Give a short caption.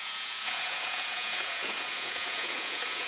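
Handheld surgical bone drill running continuously with a steady high whine over a rushing hiss, its pitch wavering slightly as it works.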